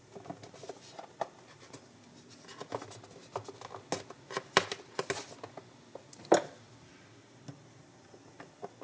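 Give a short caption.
Fingers handling and turning a cardboard product box: scattered taps, scrapes and rubs on the cardboard.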